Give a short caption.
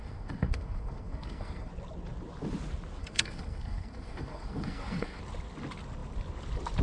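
Wind rumbling on the microphone aboard an anchored small boat on open water.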